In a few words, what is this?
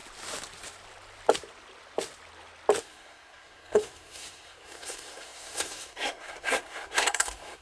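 dry wood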